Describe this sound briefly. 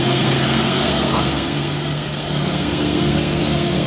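Heavy vehicle engines running steadily with a deep diesel hum.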